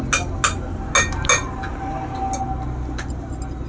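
Sharp metallic clinks of a ring spanner and feeler gauge against the rocker-arm tappet adjuster of a Honda CB Unicorn 160 cylinder head while the valve clearance is being set. There are about four clinks in the first second and a half and a fainter one later, over a low steady hum.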